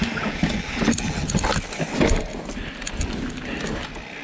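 Mountain bike rolling along a dirt singletrack: tyre noise on the dirt with the chain and parts rattling and clicking over bumps, and a sharp knock a little past two seconds in.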